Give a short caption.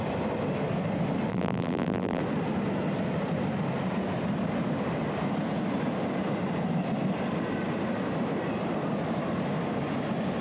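Norfolk Southern GE ES40DC diesel locomotive approaching with a growing engine rumble.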